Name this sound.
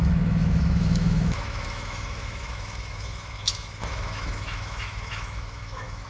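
wear ring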